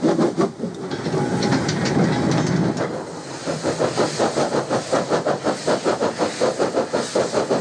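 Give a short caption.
Peckett saddle-tank steam locomotive Sir Gomer working a loaded coal train.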